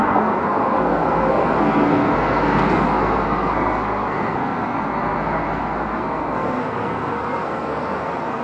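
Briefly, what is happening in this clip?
Street traffic passing.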